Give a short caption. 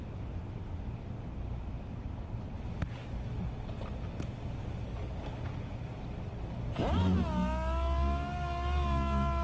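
Steady low hum with a few faint clicks while a sanding disc is pressed onto the sander pad.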